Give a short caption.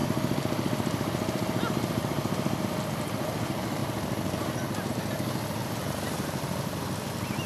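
Motorcycle engines running steadily at road speed close by, a fast low chugging with wind rushing over the microphone.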